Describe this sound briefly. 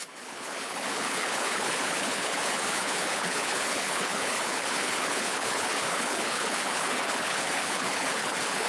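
A small rocky hill stream rushing over stones and a little waterfall, a steady, even rush of water.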